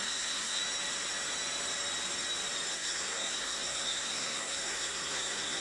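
Festool Planex drywall sander and its dust-extractor vacuum running steadily while sanding a plasterboard ceiling: an even rushing hiss with a constant high whine.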